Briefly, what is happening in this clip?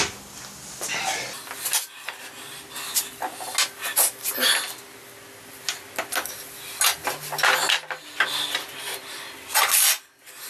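Irregular clicks, taps and light metallic clinks from handling tools, timber and an aluminium angle plate, over a faint steady hum.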